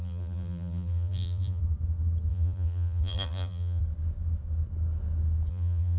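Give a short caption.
Steady low hum that runs throughout, with a few light clicks and taps of small metal parts and a measuring tool being handled as a drifted-out shotgun hinge pin is measured.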